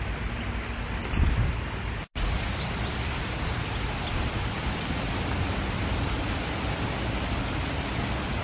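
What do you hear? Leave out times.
Steady hiss of rain falling on leaves and foliage.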